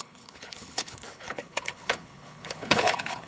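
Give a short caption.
Handling sounds: a small plastic zip bag of rubber nose pads crinkling and clicking between the fingers.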